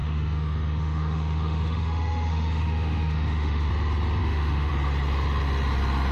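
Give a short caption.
Kubota M6040 SU tractor's diesel engine running under load as it tills a flooded rice field.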